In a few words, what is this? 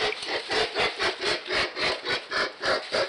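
bird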